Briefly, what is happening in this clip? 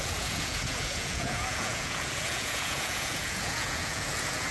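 Wind blowing across the microphone: a steady rushing hiss with low, rumbling buffets.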